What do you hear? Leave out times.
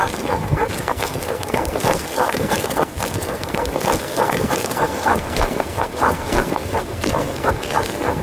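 A dog panting fast and steadily, in quick rhythmic breaths that never let up.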